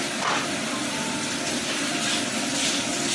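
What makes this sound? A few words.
water tap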